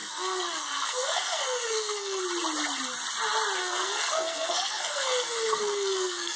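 Kitchen faucet running steadily into a sink of bathwater. Two long whining cries sound over it, each rising briefly and then sliding slowly down in pitch.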